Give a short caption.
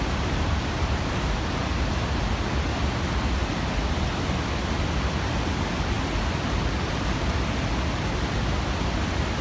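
Whitewater rapids rushing in a steady, unbroken roar of churning river water.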